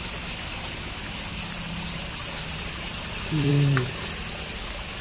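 Insects trilling steadily at one high pitch in dense vegetation. A person's brief hum is heard about two-thirds of the way through.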